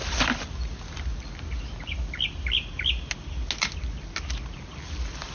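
Hand pruning shears snapping shut twice in quick succession, nearly three and a half seconds in, cutting a dragon fruit from its cactus stem. About one and a half seconds in, a bird gives a quick run of about six short chirps.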